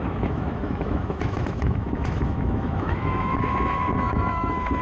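Fireworks going off: a string of sharp bangs, several in quick succession about a second in and more spread through the rest, over a continuous low rumble. A steady high-pitched tone joins about two and a half seconds in and holds.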